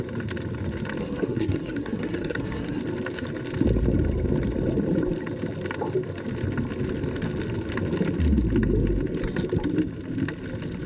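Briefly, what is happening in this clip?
Muffled underwater noise picked up through a camera's waterproof housing: a low, churning rumble of moving water.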